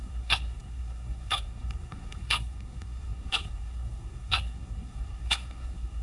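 Clock-like ticking, one sharp tick a second, over a low steady rumble of wind and handling noise. Near the end the sound cuts out abruptly and a short loud swoosh rings out.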